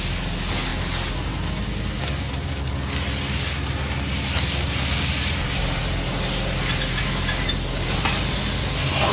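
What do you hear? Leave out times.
Green masking paper rustling and crinkling as it is pulled off a dispenser roll and smoothed and pressed over a hood by hand, in an uneven run of rustles.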